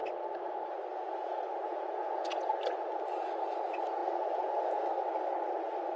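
Steady, muffled rushing of wind on the microphone, with two faint clicks a little over two seconds in.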